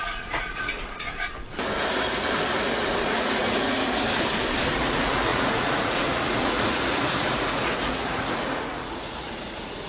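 Clanking of scrap steel, then a steady, continuous rattling clatter of loose scrap metal for several seconds, dying down near the end.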